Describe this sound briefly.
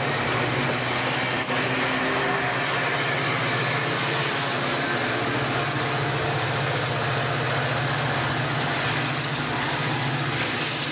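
Metra commuter train of bilevel coaches rolling through the station with a steady rumble and hum.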